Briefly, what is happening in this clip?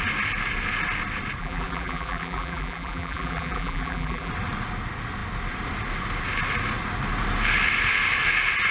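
Suzuki V-Strom 650 motorcycle riding along, its V-twin engine running under a steady rush of wind and road noise on the microphone.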